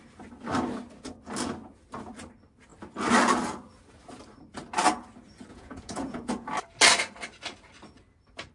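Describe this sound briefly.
Camping gear being handled: irregular clicks, knocks and rustling.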